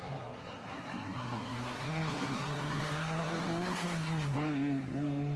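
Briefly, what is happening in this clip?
Rally car engines driven hard: one car comes closer, its revs climbing and dropping through gear changes.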